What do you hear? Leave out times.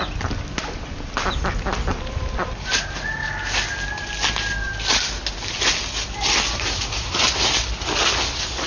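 Hens and young chickens clucking and calling.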